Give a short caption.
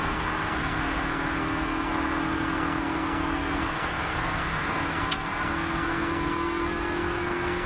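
Rally car engine running hard at speed, heard from inside the cabin over loud road and tyre noise. The engine note shifts in pitch several times.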